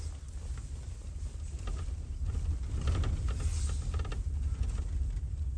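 Vehicle rolling over a rough dirt road: a steady low rumble with creaks and rattles.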